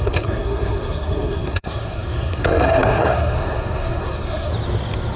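Fireworks display: one sharp bang about two and a half seconds in, trailing off over about half a second, over a steady low background.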